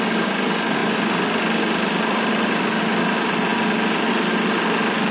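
Motor-driven hydraulic pump of an Aimil concrete compression testing machine running with a steady hum as its ram presses a concrete test cube, the load rising gradually.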